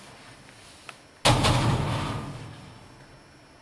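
A door slammed shut once, a sudden loud bang about one and a half seconds in that rings on and fades over about a second, with a light click just before it.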